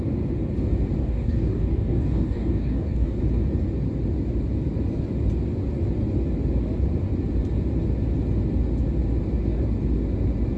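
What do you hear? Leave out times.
Volaris Airbus A320-family airliner landing: a steady low rumble with a few faint steady tones above it, unchanging in level.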